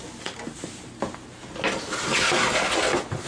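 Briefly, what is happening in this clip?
A cardboard toy box being opened and a hard plastic toy fire truck taken out of it: irregular rustling and scraping of cardboard, with many clattering clicks and knocks of plastic.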